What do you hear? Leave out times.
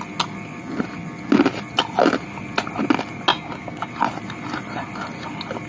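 Close-up chewing of crispy fried chicken.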